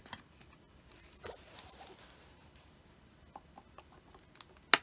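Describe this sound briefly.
Plastic bottles and their screw caps handled on a tabletop.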